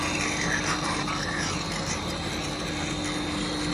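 A knife blade scraping on the water-fed grinding stone of a HAIS wet-and-dry sharpening machine. The scraping comes in uneven strokes in the first second and a half, over the motor's steady hum and a thin high whine.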